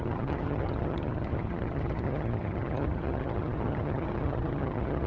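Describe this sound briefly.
Steady, very loud wind and road rumble from riding a bike, overloading the microphone, with a heavy low drone and no change in pace.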